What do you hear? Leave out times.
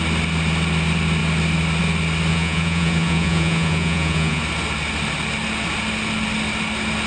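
Cessna 172 engine and propeller droning steadily in flight, with airflow rushing past the wing-mounted camera.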